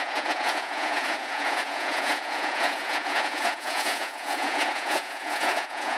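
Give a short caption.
Ear corn rattling down a sheet-metal chute onto a running chain drag conveyor and elevator: a continuous clatter of cobs and loose kernels knocking on metal, with the conveyor chain rattling underneath.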